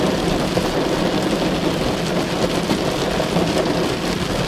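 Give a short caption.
Steady rain with low rumbles of thunder.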